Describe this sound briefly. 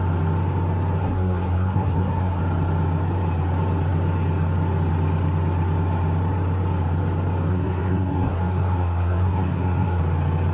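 Farm tractor's diesel engine running steadily under load while pulling a disc harrow, heard from inside the cab.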